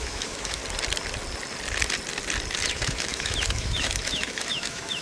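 Wood fire crackling with scattered sharp pops. From about three seconds in, a bird calls a quick series of short high falling whistles, about three a second.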